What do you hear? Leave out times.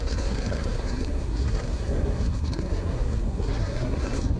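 Mountain bike riding down a dirt trail.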